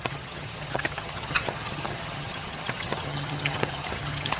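Steady rain falling on leaves and wet ground, with scattered sharp ticks of individual drops.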